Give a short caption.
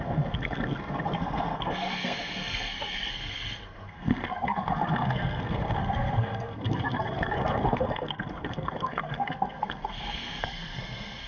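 Scuba diver breathing through a regulator underwater: short hissing inhales alternating with longer bouts of exhaled bubbles, about four breaths.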